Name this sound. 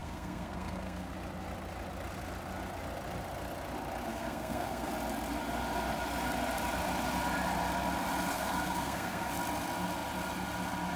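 tractor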